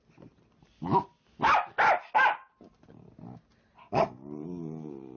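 A dog barks four times in quick succession. Then one more sharp bark runs into a drawn-out, wavering whine about a second long: attention-seeking barking.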